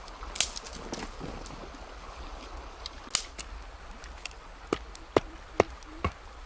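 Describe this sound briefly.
Sharp chopping strikes of a blade into firewood.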